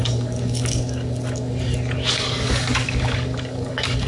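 A boat motor running steadily at low speed, a low even hum, with scattered sharp clicks and light knocks over it.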